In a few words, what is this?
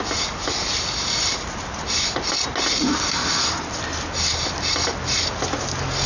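hand tool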